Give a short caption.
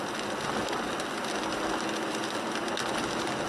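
Rain on the windshield and roof and tyres hissing on a wet road, heard from inside the cabin of a 1998 Toyota 4Runner while it drives, with a few sharp ticks from drops landing.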